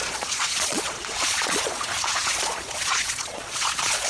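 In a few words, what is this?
footsteps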